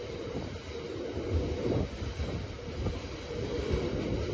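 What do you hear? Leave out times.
Drax biomass hopper wagons of a freight train rolling past, a steady rumble of wheels on the rails broken by frequent low knocks from the wagons.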